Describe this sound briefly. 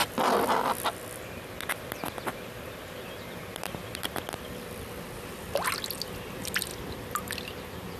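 Fingertips tapping and scratching on the rim of a plastic kiddie pool: scattered soft taps and scrapes.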